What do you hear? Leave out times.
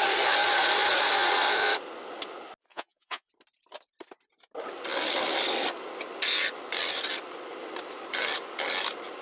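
Small wooden pieces pressed against a spinning bench disc sander, a loud grinding rasp.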